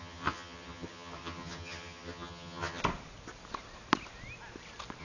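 Tennis balls from a ball machine landing and bouncing on a hard court: a few sharp knocks about a second or more apart, with footsteps on the court.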